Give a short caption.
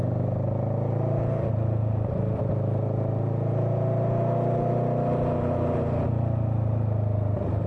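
Motorcycle engine running at town speed under the rider, its pitch rising and falling as the throttle opens and closes.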